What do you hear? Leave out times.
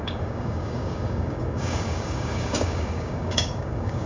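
Steady low rumble of a passenger ferry's engines, heard from inside the ship, with a few faint small clicks over it.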